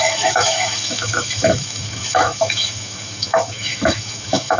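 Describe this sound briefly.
Potato chunks frying in oil in a non-stick kadai, sizzling faintly, while a wooden spoon stirs in the freshly added dry spices with irregular scrapes and knocks against the pan.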